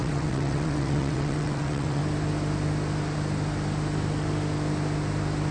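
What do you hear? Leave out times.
Steady electrical mains hum over a constant hiss, unchanging throughout, with no distinct knocks or scraping above it.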